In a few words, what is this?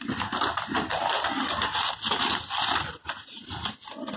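paper pages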